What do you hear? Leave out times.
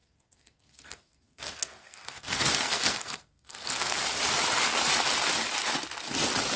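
White tissue paper crinkling and rustling in irregular bursts as it is handled and folded over beaded jewellery in a box.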